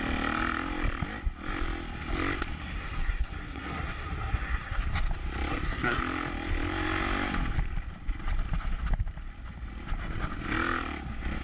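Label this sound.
dirt bike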